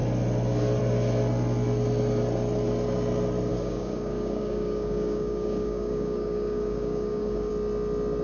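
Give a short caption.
A few light clicks and knocks as the cup, scale and timer are handled.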